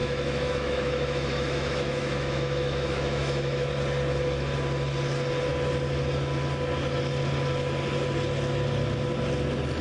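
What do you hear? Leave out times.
A steady mechanical drone, like an engine running, with a constant low hum and higher whining tones.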